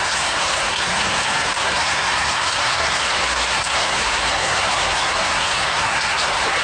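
A steady rushing hiss like rain or running water, with a few faint light clicks.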